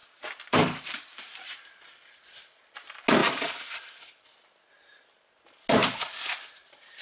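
A block of polystyrene concrete cast around a thin 8 mm rebar being slammed down to break it apart: three sudden impacts about two and a half seconds apart, each with a short crumbling tail.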